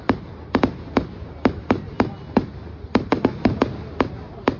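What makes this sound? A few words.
fireworks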